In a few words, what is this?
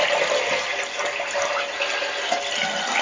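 sink drain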